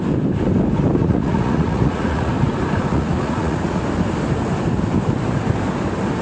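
The Sea Queen VII fishing boat's engine running steadily as the boat moves under way, with wind on the microphone.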